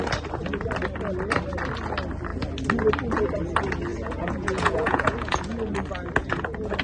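Several people talking over one another outdoors, with frequent sharp clicks and knocks and a steady low hum underneath; the sound of a stone gabion canal construction site.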